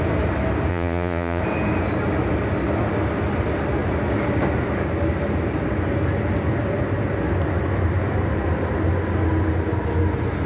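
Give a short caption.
A Hong Kong MTR M-train (Metro-Cammell electric multiple unit) heard from inside the car as it runs at speed through a tunnel. The wheels on the rails make a loud, steady rumble, and a low hum runs under it.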